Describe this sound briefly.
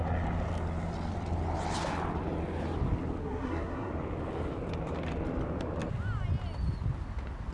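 BMX bike tyres rolling on concrete, with a few sharp knocks from the bike, under a steady low rumble of wind on the microphone.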